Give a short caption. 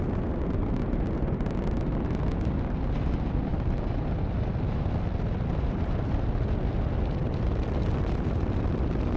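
Space Shuttle solid rocket booster firing, heard from a camera mounted on the booster.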